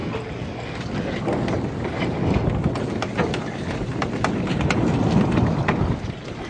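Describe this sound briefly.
Open-deck boat noise: wind on the microphone over a steady low engine hum, with indistinct voices of people nearby.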